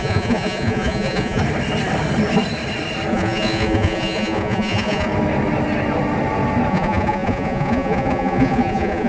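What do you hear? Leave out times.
Electric traction motor of a Ganz MX/A HÉV suburban train, heard through an open floor hatch.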